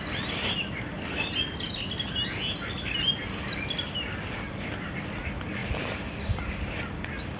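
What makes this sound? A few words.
birds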